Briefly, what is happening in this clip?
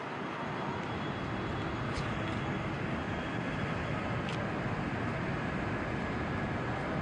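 Steady outdoor city noise on a high rooftop.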